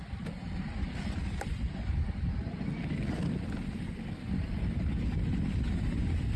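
Wind buffeting the microphone over the rumble of a mountain bike rolling down a dirt trail, growing steadily louder, with a sharp click about one and a half seconds in.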